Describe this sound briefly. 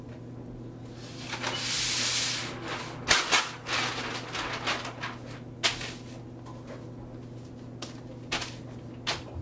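Sublimation transfer paper and heat tape being handled on a hoodie: paper rustling and crinkling.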